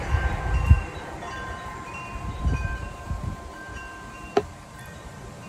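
Wind chime tinkling, with scattered light ringing tones over a low rumble of wind on the microphone. One sharp click comes about three-quarters of the way through.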